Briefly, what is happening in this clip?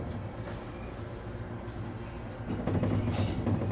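ET127 series electric train rolling slowly over yard points and rail joints, heard from inside the cab.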